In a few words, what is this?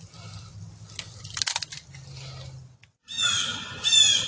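crow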